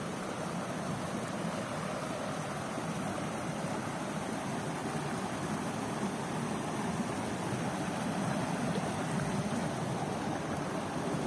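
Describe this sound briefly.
Small mountain creek rushing and splashing over mossy rocks, a steady rush of water that grows louder as it comes nearer.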